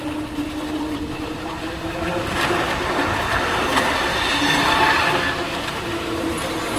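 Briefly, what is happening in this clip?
Road noise heard while riding: wind, tyres and passing traffic, with a steady hum throughout.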